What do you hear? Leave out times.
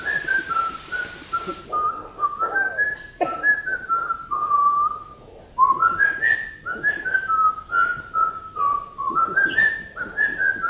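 A person whistling a tune.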